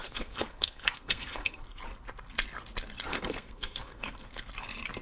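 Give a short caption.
Close-miked eating of boiled crayfish: shells cracking and crunching between the teeth and fingers, many sharp irregular clicks, with wet chewing in between.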